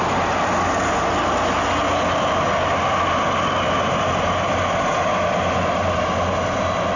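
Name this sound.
diesel locomotive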